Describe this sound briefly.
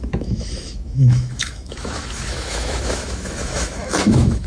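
Close-up chewing and biting of crispy roasted chicken drumstick, with short mouth clicks and crunches.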